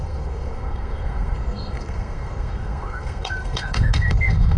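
A plastic cup is tapped several times against the rim of a camping pan to empty the last of the beaten eggs: a quick run of sharp clicks starting about three and a half seconds in. Short chirps sound between the taps, over a steady low rumble.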